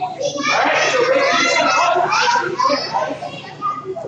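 A group of children shouting and chattering at play, many voices overlapping, loudest for the first three seconds and then dying down.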